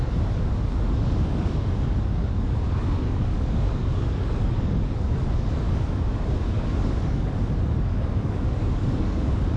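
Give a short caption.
Car driving at a steady pace: continuous tyre and road noise with a low wind rumble on the microphone.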